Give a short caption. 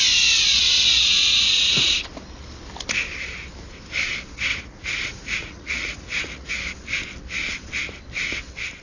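A cast with a baitcasting reel.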